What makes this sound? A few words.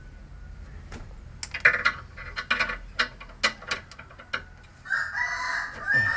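wrench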